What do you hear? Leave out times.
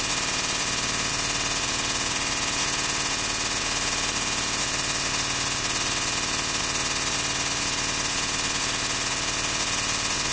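Loud, steady hiss like static or white noise, brightest in the high end, unchanging throughout.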